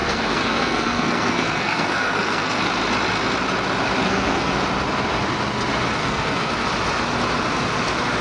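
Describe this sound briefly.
Diesel farm tractors driving past one after another in a procession, among them a blue Ford, a red Case IH and a green John Deere, their engines running at a steady road pace.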